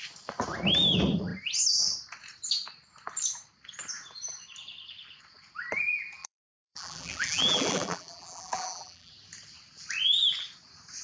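Infant long-tailed macaque crying: four high, arching squeals, about half a second in, around five and a half and seven and a half seconds in, and near the end. The first and third have a rough, noisy edge. Faint high chirps sound between the cries.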